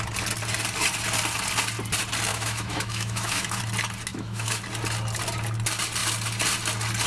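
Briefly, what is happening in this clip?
Aluminium foil crinkling and rustling as it is lifted, folded and pressed to roll up a meatloaf, with a few short pauses, over a steady low hum.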